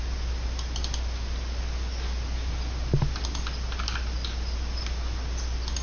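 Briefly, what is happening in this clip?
Computer mouse clicks while browsing a file dialog, several of them quick double-clicks, over a steady low hum.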